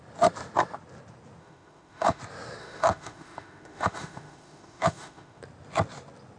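Large stainless-steel knife slicing peppers thin on a plastic tote lid used as a cutting board. Each cut ends in a light, sharp tap of the blade on the lid, roughly one a second at uneven spacing.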